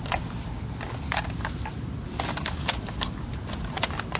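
Irregular light clicks and knocks from a plastic bag of collected scrap metal, cans and bottle caps being carried and handled, over a low background rumble.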